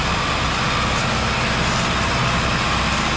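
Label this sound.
tractor engine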